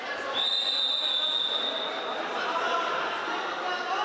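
A wrestling referee's whistle blown in one long, steady, high-pitched blast that starts sharply about half a second in and lasts under two seconds, over the voices of a crowd in a gym hall.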